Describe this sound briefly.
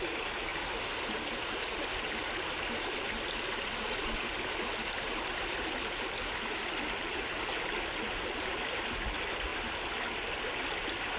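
Shallow stream running over rocks, a steady rushing babble of water.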